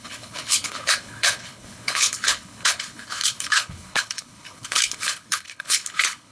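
Plastic toy Nerf blaster clicking and clacking as it is primed and fired over and over: a quick, uneven run of sharp snaps, about two or three a second, starting about half a second in.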